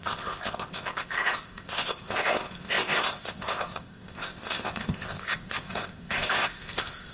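Irregular light clicks and ticks of hard plastic fishing lures and their packaging being handled on a tabletop.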